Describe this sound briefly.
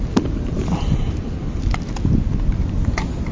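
Cats crunching dry kibble from a plastic saucer.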